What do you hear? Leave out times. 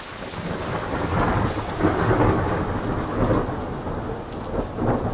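Steady rain with a long thunder peal.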